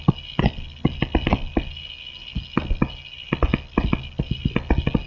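Stylus tapping and clicking on a tablet screen as handwritten symbols are drawn: a string of small, irregular taps, with a faint steady high tone underneath.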